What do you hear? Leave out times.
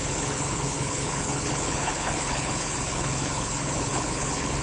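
Red BRF 3-in-1 chopper/grinder machine running under load, driven by a small single-cylinder stationary diesel engine, grinding dry chunks fed into its hopper into meal. The engine and machine noise is loud and steady.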